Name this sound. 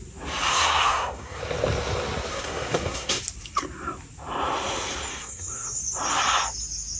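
blowing through straw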